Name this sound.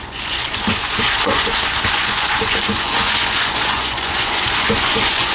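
food chopper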